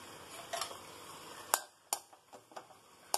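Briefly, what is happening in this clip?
Metal spoon clicking and scraping against an aluminium kadai as cashews are stirred in hot ghee, over a faint steady sizzle.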